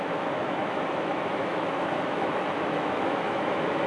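Steady, even background noise with nothing standing out: room tone.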